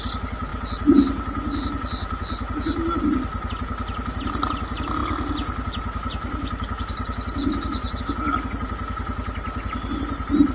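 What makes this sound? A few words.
motorcycle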